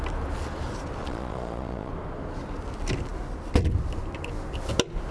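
A boat's anchor-locker deck hatch lid being handled: a few light clicks and knocks, then the lid shuts with a thump just under three and a half seconds in, followed by a sharp click about a second later, over steady background noise.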